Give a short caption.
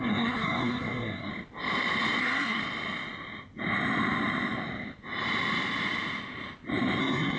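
A man's slow, deep yoga breathing held to an even pace.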